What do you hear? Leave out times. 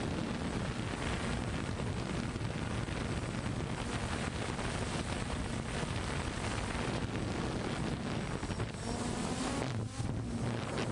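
Quadcopter's motors and propellers heard from its own onboard camera: a steady whirring hum with heavy wind buffeting on the microphone.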